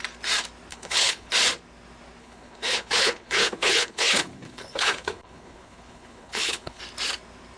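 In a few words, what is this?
cordless drill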